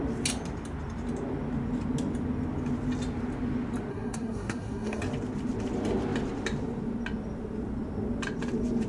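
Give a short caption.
Screwdriver clicks and light metal taps as a copper heatsink is screwed back onto a cable modem's circuit board.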